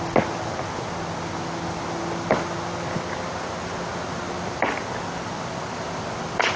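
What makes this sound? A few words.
stick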